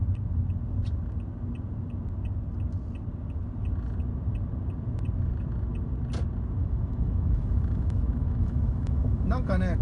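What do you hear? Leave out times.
Car road noise heard from inside the cabin at freeway speed: a steady low rumble with tyre and wind hiss.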